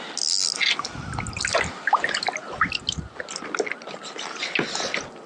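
Light, scattered clicks, taps and rustles of fishing tackle and hands as a small just-landed wrasse is swung in on the line and gripped.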